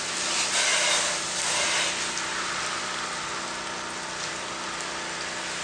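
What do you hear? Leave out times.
Pressure washer running steadily with a low hum, with the hiss of its wand spraying a soft-wash bleach solution through the low-pressure black tip. The spray hiss swells and fades as the wand is swept and triggered.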